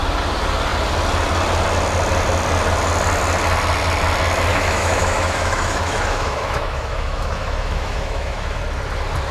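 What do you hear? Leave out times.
Semi truck's diesel engine idling steadily, with a constant low rumble under an even wash of engine and fan noise.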